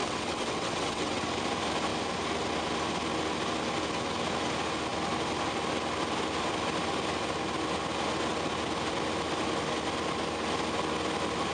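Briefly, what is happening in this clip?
Light plane's piston engine and propeller droning steadily in cruise, heard inside the cabin with a constant rush of airflow and no change in pitch.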